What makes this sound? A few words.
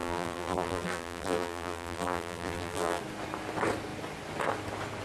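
footsteps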